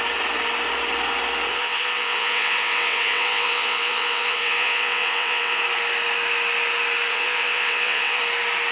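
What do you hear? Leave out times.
Electric scroll saw running steadily with a constant hum, its reciprocating blade cutting through a block of wood.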